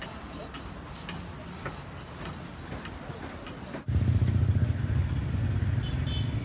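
Street ambience of traffic and distant voices. About halfway through it cuts abruptly to a louder, steady low rumble.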